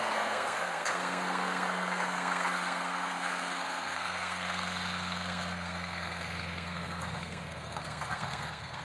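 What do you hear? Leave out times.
Duramax LB7 6.6 L diesel engine of a Silverado 3500 dually working while it pushes snow with a V-plow.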